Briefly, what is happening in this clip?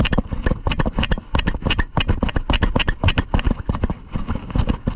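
An off-road vehicle's engine running hard on a rough hill climb, under rapid, irregular knocking and rattling as it bounces over the ground.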